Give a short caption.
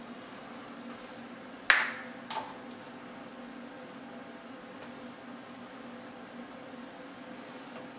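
Two short clicks from a hand caulk gun being worked while running a bead of silicone caulk.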